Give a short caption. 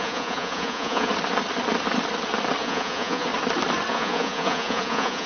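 Steady rain falling on the leaves and flower heads of a garden shrub: a dense, even patter of many small drops that does not let up.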